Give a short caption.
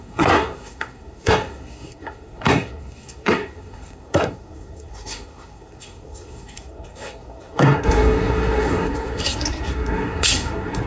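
Hand work on a VW Golf V 1.4 petrol engine.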